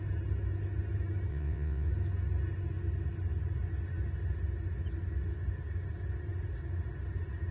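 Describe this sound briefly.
Steady low rumble of road traffic from cars passing on a multi-lane road.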